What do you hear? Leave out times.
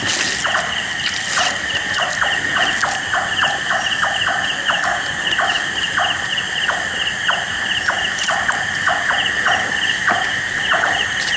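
Night chorus of insects and frogs: a steady high trill from insects, with frogs calling in short, quickly repeated clicking notes.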